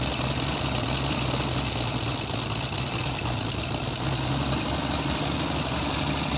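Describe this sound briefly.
Mercury 140 hp inline-six two-stroke outboard idling in forward gear with its cowling off, while the idle mixture screw of a freshly rebuilt carburettor is adjusted.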